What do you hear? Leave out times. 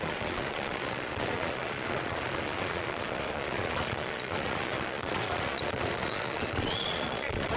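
Many handballs being dribbled at once on a wooden sports-hall floor: a steady, overlapping clatter of bounces, with a few short squeaks from athletic shoes on the floor.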